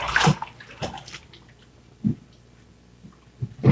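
Water sloshing and splashing in a church baptistry pool for about the first second and a half, then dying away. Two short, soft low thumps follow, one near the middle and a louder one near the end.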